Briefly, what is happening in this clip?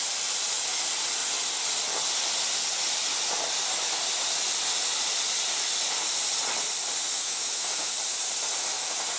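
Everlast Hatchet 60 plasma cutter's arc hissing steadily as it cuts a hole through quarter-inch steel plate.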